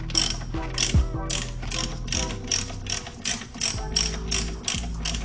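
Ratchet wrench with a 19 mm deep socket clicking in short, sharp bursts about three times a second as the handle is swung back and forth, unscrewing the PCV valve from the engine's valve cover.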